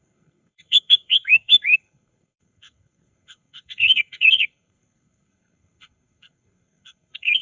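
Sooty-headed bulbul calling as a decoy to draw in wild bulbuls: a quick run of about six bright, falling chirps about half a second in, a bubbly burst of notes around four seconds, then a few scattered single notes and another short phrase near the end.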